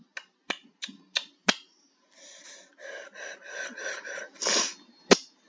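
Computer mouse clicking: six sharp clicks about a third of a second apart, then a couple of seconds of breathy hiss, and one more click just before speech begins.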